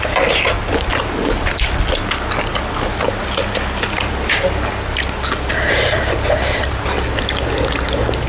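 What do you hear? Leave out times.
Close-miked chewing and biting of goat satay and rice eaten by hand, with many small wet mouth clicks and smacks.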